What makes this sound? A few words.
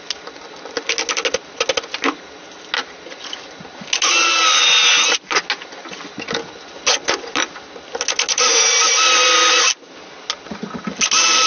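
drill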